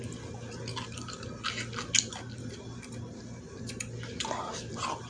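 A person chewing a sour pickle close to the microphone: scattered short, wet crunches and mouth clicks, over a steady low hum.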